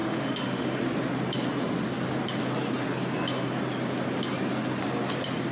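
Drill squad's boots striking the hard ground together in a silent drill, a sharp clinking click about once a second, over a steady murmur of crowd noise.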